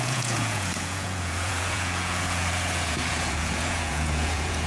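Toyota Land Cruiser Prado 4WD's engine running at low revs as it crawls over a steep off-road slope. Its steady note drops a little in pitch about a second in, and there are a few light clicks.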